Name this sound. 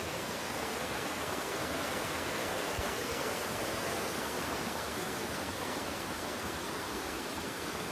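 stream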